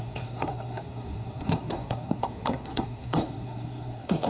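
A few scattered light metallic clicks and taps from hand tools and a gloved hand working a spring hose clamp on a throttle body's coolant line, with three quick clicks close together near the end.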